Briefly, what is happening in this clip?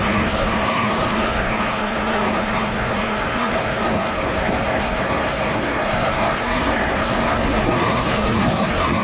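Tractor-driven grain thresher running steadily while threshing, with its drum and fans giving a constant hum with a high steady whine over it, together with the tractor's engine.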